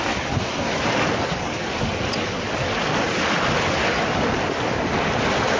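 Wind buffeting the microphone and water rushing past the hull of a sailboat under way, a steady rushing that swells and eases gently.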